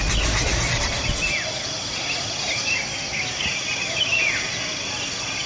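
Forest birds chirping in short, repeated falling calls over a steady high-pitched whine, outdoor morning ambience.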